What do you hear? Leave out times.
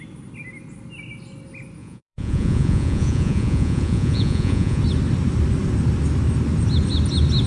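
Wild birds calling and singing outdoors in a string of short clips cut one after another.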